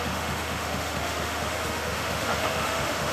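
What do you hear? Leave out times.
Truck engine idling steadily, a low even drone with no change in speed.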